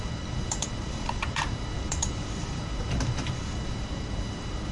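Scattered clicks of a computer keyboard and mouse, about a dozen short separate clicks with the sharpest about one and a half seconds in, over a steady low background hum.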